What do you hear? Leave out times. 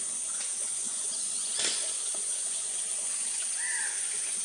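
Steady flow of water with birds chirping over it.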